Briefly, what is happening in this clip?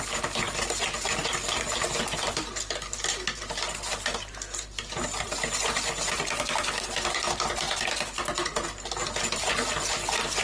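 Wire whisk beating thin cornbread batter in a stainless-steel mixing bowl: a fast, steady run of clicks and scrapes as the wires hit the bowl and stir the batter smooth.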